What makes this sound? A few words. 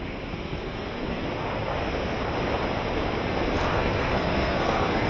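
wind noise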